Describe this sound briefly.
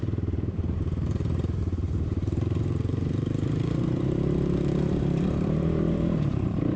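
Enduro dirt bike engine running while riding off-road, the throttle rising and falling.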